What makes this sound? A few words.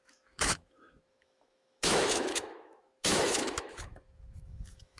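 shotgun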